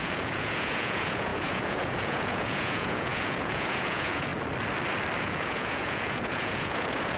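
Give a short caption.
Steady rush of wind buffeting the microphone on a moving motorcycle, with the motorcycle's running noise underneath.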